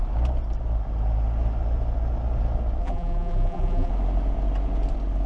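Jeep Cherokee running while being driven over rough off-road tracks, heard from inside the cabin as a steady low rumble, with a couple of light clicks or rattles.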